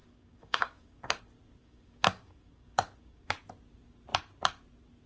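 Silicone pop-it fidget toy, its bubbles pressed in one at a time by a finger, giving about ten sharp pops at an uneven pace.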